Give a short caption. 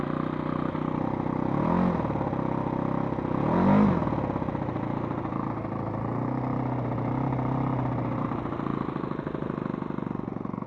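Model aircraft's internal-combustion engine running on the ground and driving its propeller.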